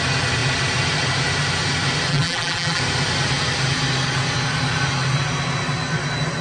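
Servo-driven spindle of a small retrofitted CNC lathe running steadily at about 1800 rpm: an even mechanical whir with a faint high whine, easing off a little near the end. The acceleration and deceleration are very slow because the servo drive has not been tuned yet.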